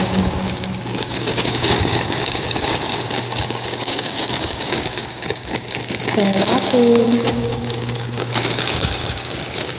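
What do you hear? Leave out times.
Plastic courier mailer and the black plastic wrapping inside it being handled and torn open, a crinkling, crackling rustle of plastic throughout.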